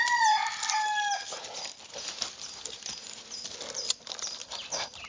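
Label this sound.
rooster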